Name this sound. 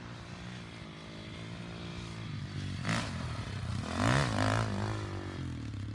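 dirt bike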